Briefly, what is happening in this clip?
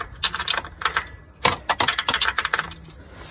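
Ratcheting wrench clicking in quick bursts with short pauses between, as the gearbox's oil plug is screwed in and tightened.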